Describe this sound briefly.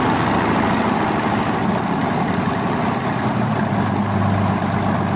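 Air-cooled multi-cylinder piston aircraft engine running loud on a test stand.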